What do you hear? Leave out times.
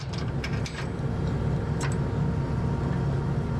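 Combine harvester's diesel engine running steadily, with a scatter of short sharp clicks and knocks as the header's transport locks are pulled out.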